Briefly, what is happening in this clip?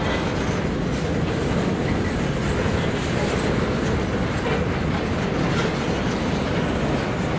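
Double-stack intermodal container train rolling past: a steady rumble of the well cars with the wheels clicking on the rails.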